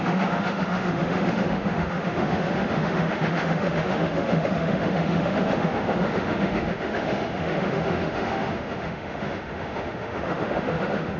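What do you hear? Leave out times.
A steam train hauled by a Swedish Railways S1 class tank engine passing close by: the coaches' wheels clatter over the rail joints, with the locomotive's steam and exhaust behind.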